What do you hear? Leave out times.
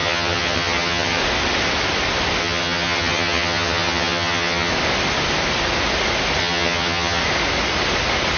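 Manai Falls, a waterfall dropping down a gorge cliff into a river pool, pouring with a steady, unchanging rush of falling water.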